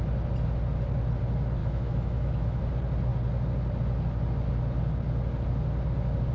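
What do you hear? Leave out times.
Amphibious excavator's diesel engine running steadily.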